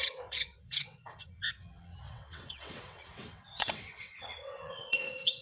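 Caged jongkangan songbird singing vigorously: a busy run of quick high chirps and short whistled notes, with a single sharp click about four seconds in.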